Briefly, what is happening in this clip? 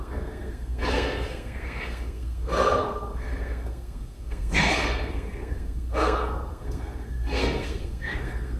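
A man breathing hard from exertion during a plank-rotation exercise.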